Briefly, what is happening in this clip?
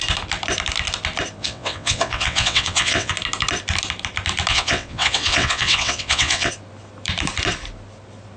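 Typing on a custom 96-key mechanical keyboard with lubed Gateron Ink V2 Black linear switches, an aluminium plate and PBT keycaps: quick runs of keystroke clacks broken by brief pauses.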